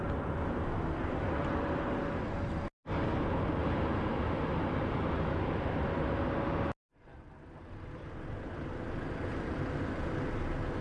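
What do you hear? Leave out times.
Steady cockpit noise of a Cessna Citation II in cruise: airflow over the cockpit and its twin turbofan engines running, with a steady mid-pitched hum.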